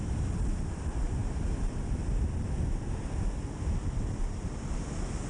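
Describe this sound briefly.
Rough surf breaking and washing up the beach, with strong wind buffeting the microphone in a steady low rumble.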